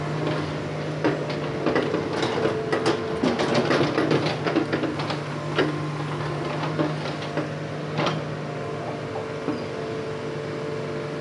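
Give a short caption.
Hitachi hydraulic crawler excavator's diesel engine running steadily under working load.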